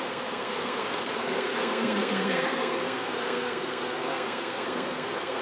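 Honeybees buzzing around a newly installed hive, a steady hum of many wings.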